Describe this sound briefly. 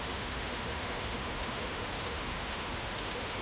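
Steady rain falling, a dense, even hiss of drops that holds throughout. A low rumble swells up briefly a few times beneath it.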